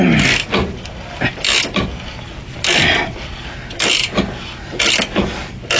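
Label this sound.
ratchet wrench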